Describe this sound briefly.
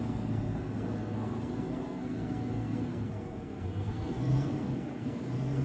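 Diesel engine of a loaded Mitsubishi dump truck labouring through deep mud ruts.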